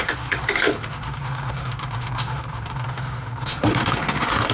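Beyblade spinning tops clattering against each other and the plastic stadium: rapid plastic rattling at first, then a steady whir while they spin, and a burst of sharp plastic clicks and knocks about four seconds in.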